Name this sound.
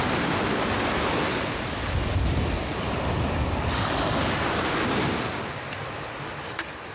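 ocean waves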